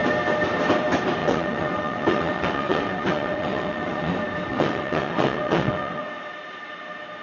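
A New Jersey Transit electric train pulling away, its wheels clacking irregularly over rail joints under a steady electric whine and rumble. It fades as the train recedes, and the low rumble drops away about six seconds in.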